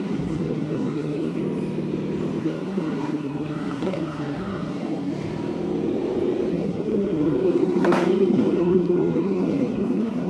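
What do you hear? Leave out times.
Electric motors and gear drives of 1:10 scale RC crawler trucks running steadily under load as they crawl over rock.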